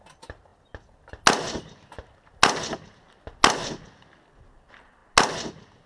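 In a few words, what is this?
rifle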